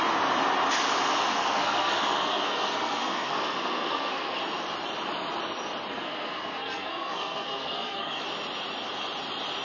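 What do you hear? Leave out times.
Diesel engine of a double-decker bus running as it passes close by and pulls away, over steady street-traffic noise.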